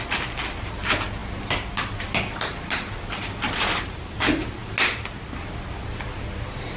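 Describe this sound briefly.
Irregular sharp clicks and taps of a potter's hand tools and clay being handled on the work table, as pieces of clay are cut.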